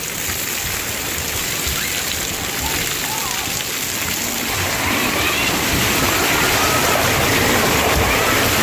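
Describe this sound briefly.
Water spraying and pattering steadily from the jets and pouring streams of a water-park splash-pad play structure.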